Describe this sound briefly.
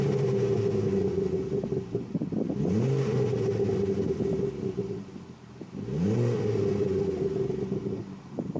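Ford Focus ST with a Mongoose cat-back exhaust, revved repeatedly while parked.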